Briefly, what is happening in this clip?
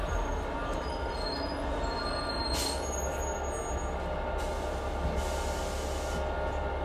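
On-board running noise of a 2012 New Flyer C40LF bus with a Cummins Westport ISL G natural-gas engine and Allison B400R transmission: a steady low engine rumble.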